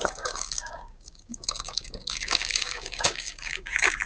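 Perfume box packaging being handled and opened by hand: irregular crinkling, crackling and small clicks of the wrapping, thicker in the second half.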